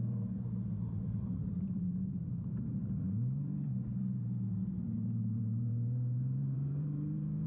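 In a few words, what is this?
car engine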